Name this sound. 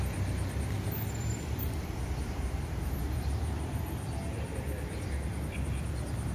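car traffic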